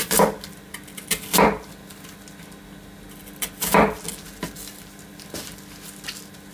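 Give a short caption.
A kitchen knife cutting through an onion and knocking on a plastic cutting board as the onion is diced into chunks. The cuts come singly with uneven pauses.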